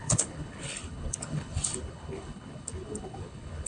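Computer keyboard keystrokes: a quick pair of key clicks near the start, then a few scattered single, fainter clicks.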